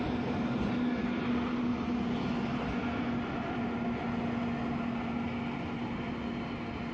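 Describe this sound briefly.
Deutsche Bahn Intercity train rolling past, a steady rumble of wheels on rail.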